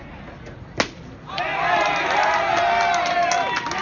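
A pitched baseball smacks into the catcher's mitt about a second in with one sharp pop. Spectators then cheer and yell together, one voice holding a long shout, for the strikeout.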